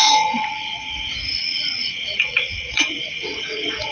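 Crickets chirring steadily at night. Right at the start a salt jar gives a sharp clink with a short ring, and a few light clicks follow near the end as salt is spooned into a clay cooking pot.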